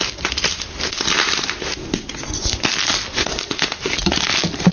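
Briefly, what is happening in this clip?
White gym chalk blocks being crushed and crumbled in bare hands: a dense, continuous run of crunches and crackles as chunks snap and grind into powder.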